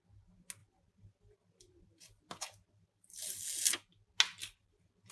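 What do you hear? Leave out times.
Small paper picture cutouts being handled, sorted and pressed onto a notebook page: faint rustles and light clicks.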